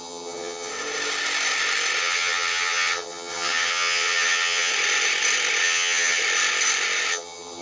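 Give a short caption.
Bench grinder motor running with a steady hum while a high-speed steel lathe tool bit is ground on the wheel.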